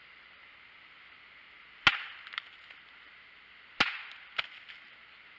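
Wood knocks: a tree trunk struck hard twice, about two seconds apart, each loud knock followed by a fainter one.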